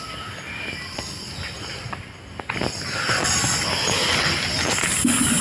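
Footsteps on a gravelly dirt road, a few scattered crunches, over a steady high insect chorus; a short low sound comes near the end.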